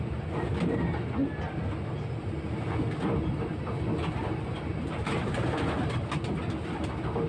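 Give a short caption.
Racing pigeons cooing in a loft, with a few brief knocks and rustles from the birds or the pen.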